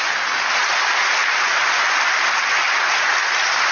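A large audience applauding: a steady, dense clapping that swells slightly about a second in.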